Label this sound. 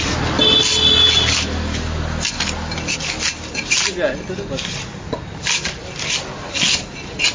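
drawknife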